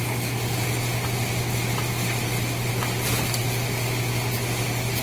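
A steady low mechanical hum, with a few faint clicks as a dog eats raw chicken from a steel bowl.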